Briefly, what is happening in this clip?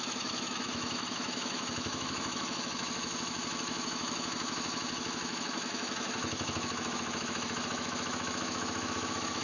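Small 4 hp single-cylinder diesel engine driving a generator, running steadily on its test run after a fuel pump repair.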